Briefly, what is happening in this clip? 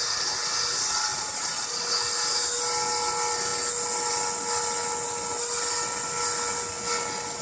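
Dremel 3000 rotary tool running at high speed as the spindle of a MendelMax RepRap, its bit cutting a 1 mm-deep pass into birch plywood, with a steady high whine.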